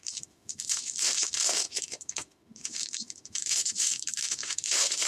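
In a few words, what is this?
foil wrapper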